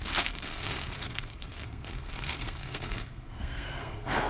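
Clear plastic bag crinkling and rustling in the hands as a statue head is unwrapped from it, with irregular crackles throughout.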